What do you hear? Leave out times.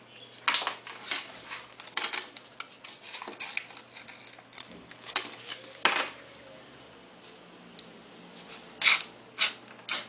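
A paper plane being handled on a desk with a plastic ruler and pen.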